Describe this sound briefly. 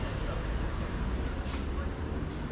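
Road traffic on a city street: a steady rumble of cars.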